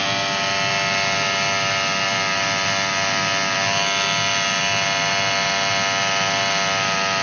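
Tattoo machine switching on at the start, then buzzing steadily at one even pitch as the needle works ink into the skin of a wrist.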